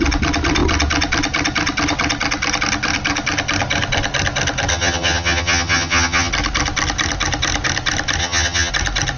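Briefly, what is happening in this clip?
Froment-type electromagnetic model engine running, its contacts making a rapid, even clicking.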